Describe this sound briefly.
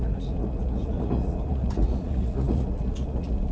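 Running noise of a JR 183 series electric train heard from inside the passenger car.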